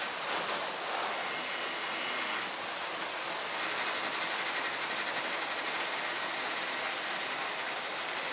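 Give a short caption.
Wood chips pouring from an overhead chute into a chip truck trailer, making a steady, even hissing rush.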